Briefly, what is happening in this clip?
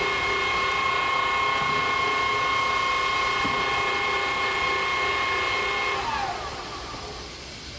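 Wilton 2456 geared-head drill press switched on, its drive coming up at once and running with a steady high-pitched whine.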